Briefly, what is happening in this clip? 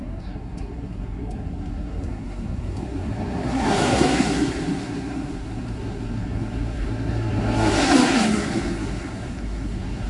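Road traffic.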